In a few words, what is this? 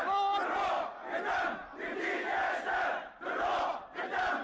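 crowd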